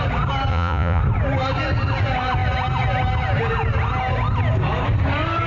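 Several sirens wailing at once, each sweeping rapidly up and down about twice a second, over a loud steady low rumble. The sweeping stops near the end and steady held tones take over.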